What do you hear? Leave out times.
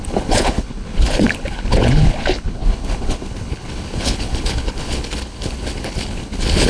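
Dry reed stems crackling and rustling under a kneeling angler, with small water splashes as a hand reaches in to grab a hooked pike.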